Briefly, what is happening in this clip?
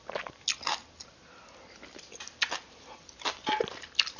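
Close-up eating sounds of a person chewing spicy ramen noodles.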